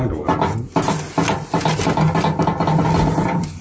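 Objects being handled and shifted about, with irregular small knocks, clinks and rustles.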